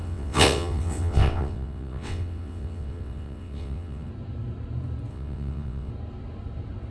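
Northern hydraulic elevator car running between floors: a steady low rumble from the lift machinery, with two loud knocks about a half and one and a half seconds in and a lighter click near the end.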